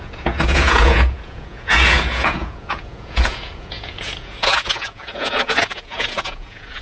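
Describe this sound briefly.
Irregular scrapes, rubbing and knocks from EPP foam glider fuselages being handled and shifted on a wooden table and traced round with a pen on paper.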